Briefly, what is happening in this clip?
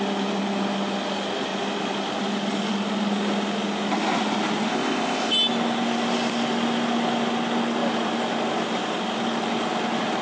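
JCB JS140 tracked excavator's diesel engine running under load as the machine levers itself up onto a flatbed truck with its boom. It is a steady drone whose note shifts a few times.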